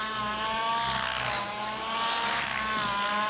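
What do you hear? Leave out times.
Miniature Aircraft Whiplash gas RC helicopter in flight: its two-stroke petrol engine runs steadily, its pitch wavering up and down as the load changes. A few swells of rushing rotor noise come and go.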